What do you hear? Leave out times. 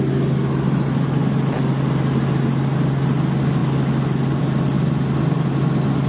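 Robinson R44 Raven I helicopter in flight, heard inside the cabin: its six-cylinder Lycoming piston engine and rotors make a loud, steady drone under a steady low hum.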